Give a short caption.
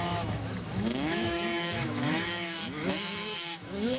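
Several 65cc two-stroke motocross bikes revving, their engine notes rising and falling and overlapping one another.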